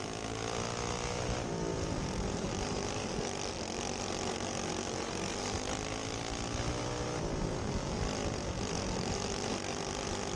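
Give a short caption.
Go kart's single-cylinder four-stroke clone engine running hard through laps of a dirt oval.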